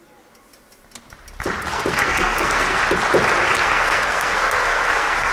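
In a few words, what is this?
audience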